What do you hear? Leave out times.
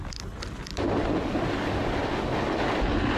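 A snowboard binding's ratchet strap clicking several times as it is tightened.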